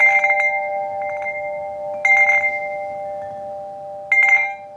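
Metal chimes struck in three clusters about two seconds apart, each cluster ringing on in clear steady tones that slowly fade.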